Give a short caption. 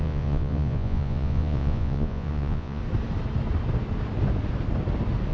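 Steady wind buffeting on the camera microphone from riding a motorcycle at road speed, with the bike's engine running underneath.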